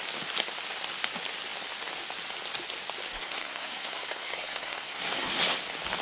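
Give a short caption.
Steady rain falling on the forest.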